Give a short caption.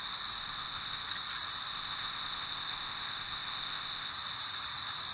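Continuous white noise: a loud, even, unchanging hiss, strongest in the high register.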